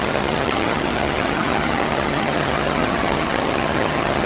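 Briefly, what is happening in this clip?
Steady rush of a fast, shallow mountain creek running over rocks and rapids.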